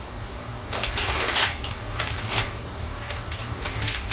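Crinkly plastic ramen packets being handled and torn open, irregular crackling rustles in clusters starting about half a second in.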